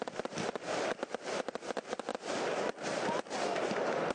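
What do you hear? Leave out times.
Firework batteries firing in a dense, continuous barrage.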